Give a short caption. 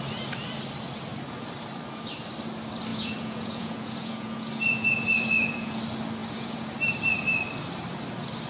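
Wild songbirds calling outdoors.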